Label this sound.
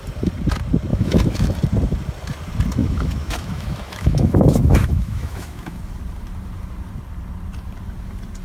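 car engine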